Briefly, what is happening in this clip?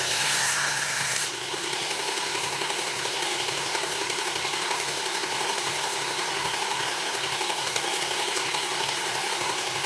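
Work Sharp belt knife sharpener with its blade grinding attachment and a coarse 120-grit belt, grinding steel off a knife blade to reshape a tanto transition into a drop-point belly: a steady hiss of steel on the belt over the motor's hum.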